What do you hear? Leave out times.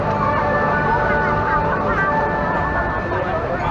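Indistinct voices of people talking, over a loud, steady hum with several held tones.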